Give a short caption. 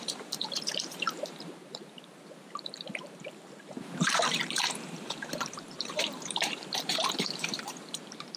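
Water dripping and small wet clicks and rustles from a muddy landing net as hands pick through it for small fish, the drips scattered and irregular.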